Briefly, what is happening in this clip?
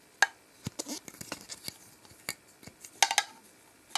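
Hard plastic play-kitchen pieces, a toy frying pan, spatula and tray, tapping and clattering against each other as they are handled: many short, irregular clicks and knocks.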